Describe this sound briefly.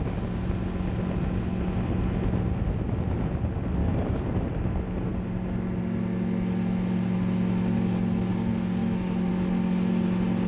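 Gyroplane engine running steadily at high power through the takeoff roll and climb-out, an even droning hum.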